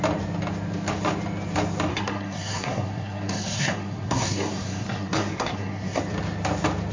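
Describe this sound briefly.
A metal spoon scraping and clinking against an aluminium kadhai in irregular strokes as wheat flour is stirred while it roasts in ghee.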